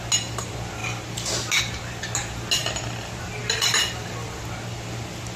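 Metal spoon clinking and scraping against a ceramic bowl: a string of sharp clinks over the first four seconds, the loudest about one and a half seconds in.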